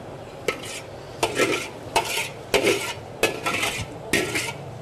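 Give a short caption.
Stir-frying in a wok: a metal spatula clanks and scrapes against the pan over a steady sizzle of frying food.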